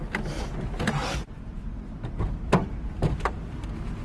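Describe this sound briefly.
Scattered knocks and clicks from a car door and someone reaching in at it, heard from inside the car over a low steady rumble.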